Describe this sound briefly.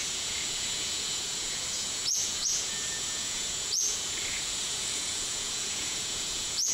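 A small bird chirping again and again.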